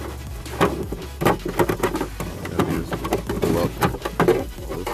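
Sharp plastic clicks and knocks from fingers working the cabin air filter's plastic access cover, coming at irregular intervals, the loudest about one and a half seconds in and just before the end.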